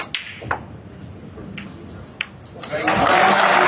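Sharp clicks of snooker balls, the cue tip striking the cue ball and ball striking ball, followed about three seconds in by an audience breaking into applause for the shot, which becomes the loudest sound.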